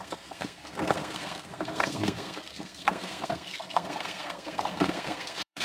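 Hands kneading and squeezing salted slices of raw green papaya in a plastic basin: irregular wet squishing and rubbing as the slices are worked to draw out their sap.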